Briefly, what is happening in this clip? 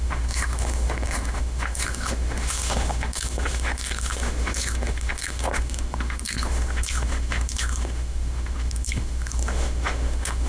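A person biting into and chewing chicken pieces eaten by hand, with many quick mouth clicks, over a steady low hum.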